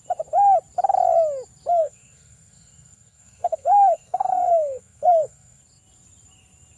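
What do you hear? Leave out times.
Spotted dove cooing.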